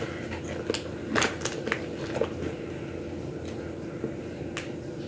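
Taco-flavored Doritos tortilla chips being crunched and chewed, a quick run of crisp crunches in the first two and a half seconds, then a few scattered ones.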